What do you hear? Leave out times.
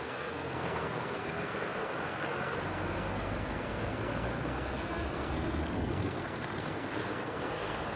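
Several tractor engines running as tractors pull away one after another, with horn toots.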